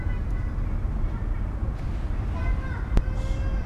Via Pasquale Besenghi, Trieste - remoteness, yard, kids
Trieste, Italy, 7 September 2013